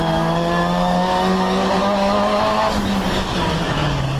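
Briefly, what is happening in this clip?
Mitsubishi Colt Ralliart race car's turbocharged 4G15 four-cylinder engine heard from inside the cabin, held in third gear.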